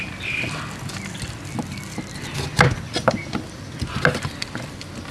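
Knife chopping carrots on a wooden cutting board: two sharp chops about a second and a half apart, with lighter taps between.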